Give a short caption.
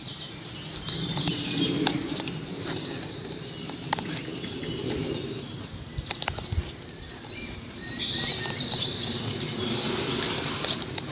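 Garden birds singing and chirping, many short high calls and trills scattered throughout, over a steady outdoor background with a few sharp knocks and some low rumbling.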